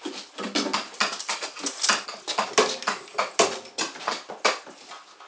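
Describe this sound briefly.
Irregular metallic clanks and knocks of heavy steel pieces being handled and set down.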